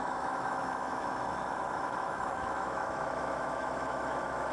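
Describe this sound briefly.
Turn-Pro vertical milling machine's spindle running steadily with an end mill cutting across the top of a part as the table is fed in X, a steady hum with several steady tones.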